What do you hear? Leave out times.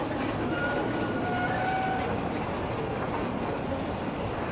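Diesel train running along the line: steady, loud running and rail noise with a few short, faint squealing tones.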